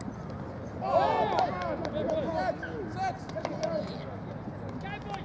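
Men's voices shouting and calling across an outdoor rugby league field, loudest in a run of shouts from about a half to one and a half seconds in, with fainter calls later.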